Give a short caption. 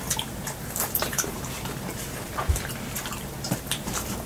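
Close-miked eating of fried chicken wings: scattered small chewing clicks and lip smacks at irregular intervals, over a faint steady low hum.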